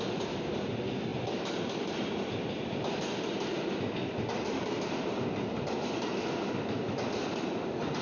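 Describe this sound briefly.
R143 subway train accelerating out of the station past the platform: a loud, steady rumble of steel wheels on rail, with repeated clacks as the wheels run over the rail joints.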